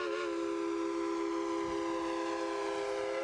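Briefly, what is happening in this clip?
Steam locomotive W&L 203's chime whistle blowing the grade-crossing signal: two long blasts, a short one and a long one.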